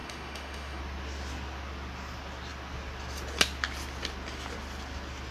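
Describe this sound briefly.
A sheet of origami paper being handled and folded by hand.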